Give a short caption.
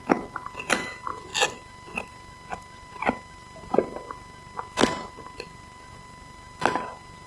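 Husky chewing a rawhide-style chew stick.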